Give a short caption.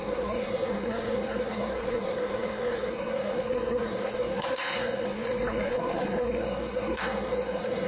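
Steady electrical hum from the recording.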